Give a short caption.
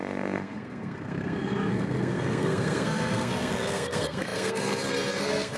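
Drag-racing motorcycle engines revving hard, the pitch climbing in long sweeps and falling back several times.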